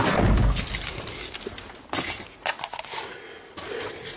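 A key ring jangling and clinking as it is handled, with scattered clicks and a dull knock about half a second in. The engine is not yet running.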